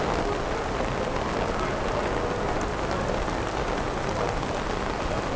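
Steady rain falling on a wet, busy city street, with scattered sharper drop ticks.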